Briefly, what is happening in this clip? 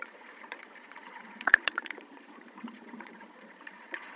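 Water sloshing and gurgling heard underwater through an action camera's waterproof housing, muffled.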